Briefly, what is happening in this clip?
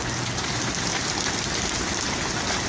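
Heavy rain pouring onto wet, puddled pavement.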